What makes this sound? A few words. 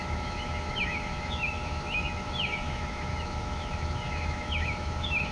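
bird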